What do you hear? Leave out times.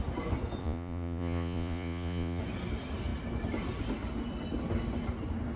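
JR Kyushu 783 series electric train pulling out of the station and running past.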